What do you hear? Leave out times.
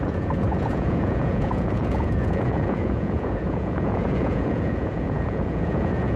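Semi truck cruising at highway speed, heard from inside the cab: a loud, steady drone of engine and road noise, with a faint high whine running through it.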